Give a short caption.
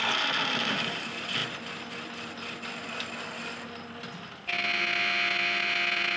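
Metal lathe drilling a ductile iron blank with a large twist drill, a harsh continuous cutting noise.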